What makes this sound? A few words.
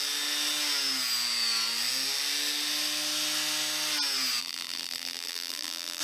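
angle grinder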